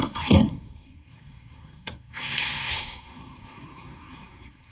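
A sharp knock about half a second in, then a bathroom tap turned on briefly: a short hiss of running water lasting under a second.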